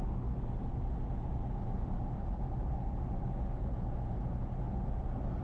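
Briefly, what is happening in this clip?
Toyota Troop Carrier driving.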